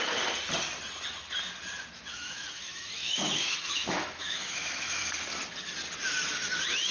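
R/C monster truck running hard: a high motor whine that rises and falls with the throttle, with short bursts of tyre squeal and scrub about three times, once around a jump in the middle.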